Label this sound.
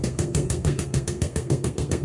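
sieve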